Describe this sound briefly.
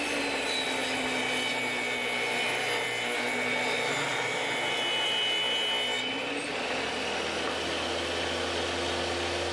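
Portable table saw running and ripping a wooden board into strips.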